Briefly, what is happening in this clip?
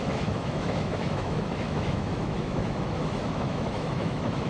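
Long freight train of container wagons running across a steel-decked through-truss railway bridge: a steady, loud noise of wheels on rails and the steel deck.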